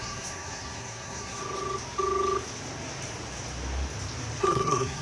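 Telephone ringing tone: two double rings about three seconds apart, each a pair of short steady tones, as a call rings through.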